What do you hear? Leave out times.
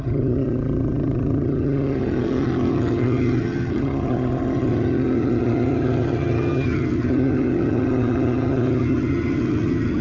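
Yamaha TW200's air-cooled single-cylinder four-stroke engine on the move, its pitch climbing through each gear and dropping back at the shifts.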